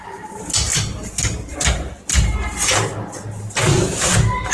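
A stainless steel wire kitchen basket being handled and slid onto its telescopic drawer channels, giving a series of sharp metal clicks and rattles with a short ring after some of them.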